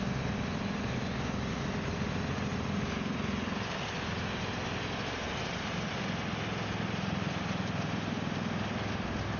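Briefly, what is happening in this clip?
Steady, continuous din of a large electric-motor wood chipper running for palm wood, mixed with the diesel engine of a tracked excavator working beside it.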